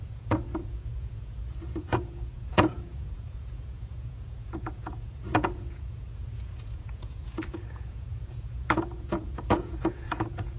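Scattered light clicks and taps as a metal needle holder and fingers work suture on a plastic dental model, with a quick run of several clicks near the end, over a steady low hum.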